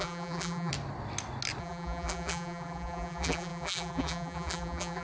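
Metal-handled balisong (butterfly knife) being flipped through a loop, its handles clacking against each other and the blade: a string of sharp metallic clicks at an uneven pace, the loudest about three and a half seconds in.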